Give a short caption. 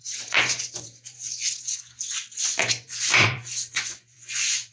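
Steel 420 roller chain rattling and clinking as it is handled and laid out on a bench, the links clattering in irregular bunches of quick metallic clicks with short pauses between.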